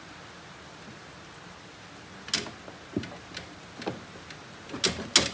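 A lawn tractor's factory seat being worked loose on its sheet-metal seat pan and base plate: several sharp clicks and knocks in the second half, the loudest near the end, over the steady hiss of rain.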